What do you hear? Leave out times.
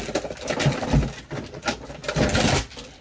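Hands rummaging through markers and handling things on a tabletop: an irregular run of small clicks, taps and rustles.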